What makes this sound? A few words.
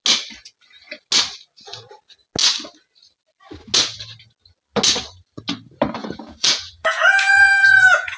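firewood breaking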